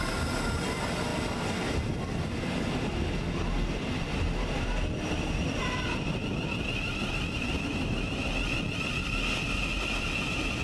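Thameslink electric multiple unit running along the platform with a continuous rumble of wheels and running gear, and a steady high electric whine that grows stronger about halfway through.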